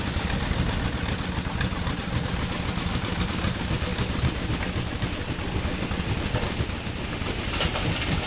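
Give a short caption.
Stone-crushing plant running: a steady loud mechanical rumble and rattle from the crusher and conveyor machinery.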